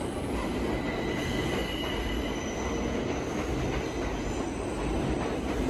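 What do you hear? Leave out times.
New York City R142-family subway train running through the tunnel, heard from inside the car: a steady loud rumble of wheels on rail, with high-pitched wheel squeals that come and go.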